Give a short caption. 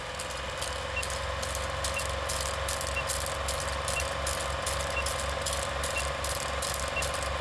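Film projector running.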